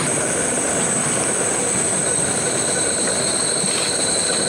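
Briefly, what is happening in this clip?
Steady high-pitched buzzing of insects.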